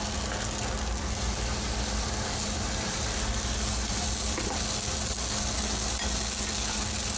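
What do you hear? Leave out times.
Pancake batter sizzling faintly on a hot nonstick griddle pan, a steady hiss with a couple of light clicks.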